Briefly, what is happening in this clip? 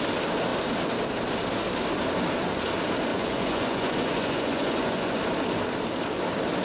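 Heavy rain falling steadily in a thunderstorm, a constant loud hiss with no thunderclap standing out.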